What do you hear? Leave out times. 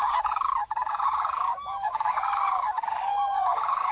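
A flock of common cranes calling in flight, many overlapping trumpeting calls repeating without pause.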